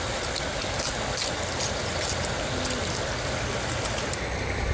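A person chewing food close up, with soft mouth clicks and smacks, most of them in the first second and a half, over a steady outdoor rush.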